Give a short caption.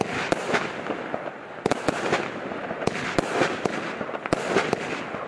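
Prestigious Pyrotechnics MEGAMIX compound firework cake firing.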